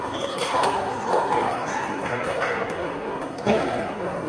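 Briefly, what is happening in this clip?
Table tennis balls clicking and pinging off bats and tables at an irregular rapid pace, from several rallies at once, over a constant murmur of voices.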